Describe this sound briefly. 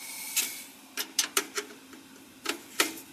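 Sheet-metal hood of a Field Controls power venter being unfastened and pulled off with a screwdriver: scattered metal clicks, taps and short scrapes.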